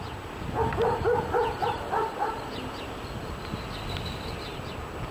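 A dog barking, a quick run of about seven barks over roughly two seconds, starting about half a second in.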